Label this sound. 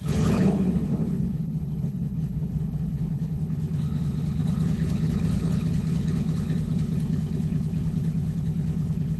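car engine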